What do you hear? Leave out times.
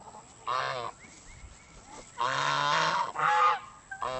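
Geese honking repeatedly, many short calls in quick succession and sometimes overlapping.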